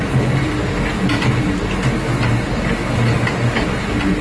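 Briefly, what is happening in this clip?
Home elliptical trainer in use: irregular clicks and knocks from the moving handlebars and linkage over a low pulsing hum and a steady hiss.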